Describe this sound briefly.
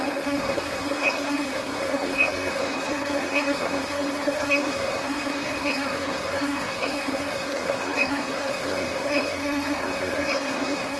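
Induction forge running while it heats a steel plate.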